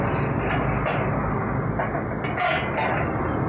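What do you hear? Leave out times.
Electric angle grinder cutting through thin light-gauge steel channel with a harsh, hissing grinding noise, in several passes with short pauses between them.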